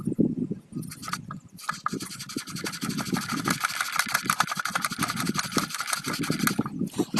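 Rapid scratching as the copper slip rings of a center pivot irrigation collector head are rubbed clean by hand, running from about one and a half seconds in to about six and a half seconds in. Low handling rustle sits around it, and there is a sharp click near the end.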